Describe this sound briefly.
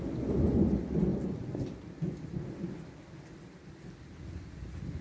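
Thunder rumbling in long, rolling swells over a steady hiss of rain, three rolls in all.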